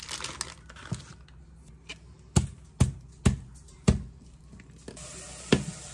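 A palm slapping the spine of a large kitchen knife to drive it through a whole raw chicken onto a plastic cutting board: a run of four hard thumps about half a second apart around the middle, then a few more near the end. Plastic wrapping crinkles at the start as the chicken is pulled out.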